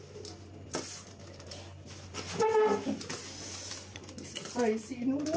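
Metal forks clinking and scraping against a steel plate as a heap of noodles is lifted and tossed, with short wordless vocal sounds about halfway through and again near the end.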